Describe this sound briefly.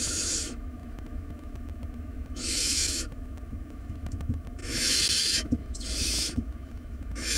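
Barn owl nestlings giving their hissing begging calls, the 'snoring' of young barn owls.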